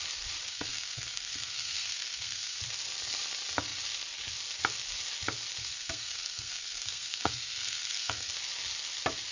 Sound effects > Objects / House appliances
Sizzling food 05
Kitchen cooking sound recorded in stereo. Stirred with wooden spoon.
Cooking, Food, Household, Kitchen